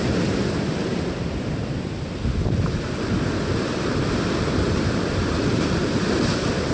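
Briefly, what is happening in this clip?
Ocean surf washing in and breaking over the boulders of a rock jetty, swelling in several long surges of foaming water, with wind buffeting the microphone.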